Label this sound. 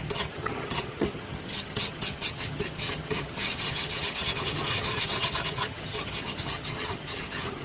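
sponge on paper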